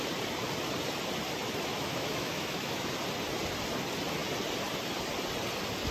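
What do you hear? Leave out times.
Steady rushing of running water, an even unbroken noise that does not change.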